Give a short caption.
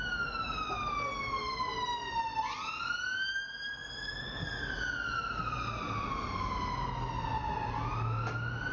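Emergency vehicle siren wailing.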